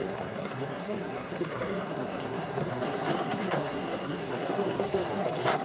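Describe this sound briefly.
Electric unicycle rolling along a dirt trail: a steady rumble of the tyre over dirt and gravel, with a few sharp clicks and knocks from bumps.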